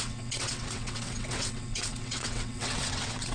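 A utility knife slitting open a plastic poly mailer while it is handled, giving irregular crinkles and small clicks of thin plastic. A steady low hum runs underneath.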